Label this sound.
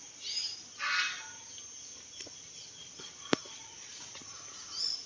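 rooster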